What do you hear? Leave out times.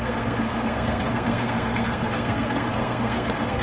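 Atlas metal lathe running, its belt-driven spindle turning a 4-jaw chuck with a steady hum.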